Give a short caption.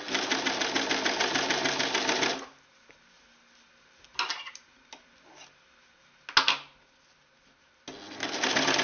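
Overlocker (serger) running in three bursts as it stitches a fabric edge, with a rapid, even stitching rhythm.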